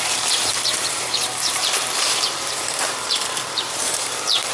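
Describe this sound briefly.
Grass and strawberry leaves rustling and crackling as hands part the plants and pick strawberries, in short irregular bursts with a few sharper snaps.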